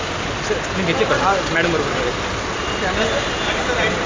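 Steady hum of road traffic at an airport kerb, with indistinct voices of people nearby breaking through in short snatches in the middle of the stretch.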